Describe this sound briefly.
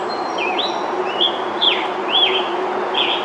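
Male scarlet tanager singing.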